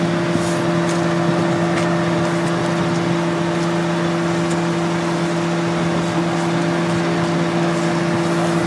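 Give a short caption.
Truck-mounted hydraulic crane's engine running steadily while it winches a car out of the water, a constant unchanging hum.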